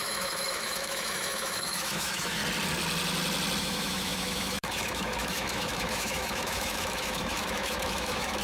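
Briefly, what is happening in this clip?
Motor-driven meat grinder starting up and running with a steady whine.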